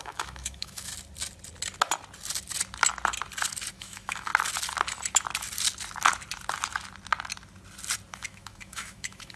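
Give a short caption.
A knife cutting and scraping into a bar of soap with a crusty, bubbly dried surface.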